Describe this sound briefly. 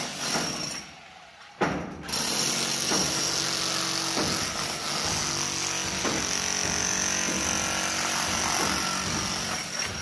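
Electric demolition hammer chiselling a trench into a concrete floor, running in long spells with a few short pauses.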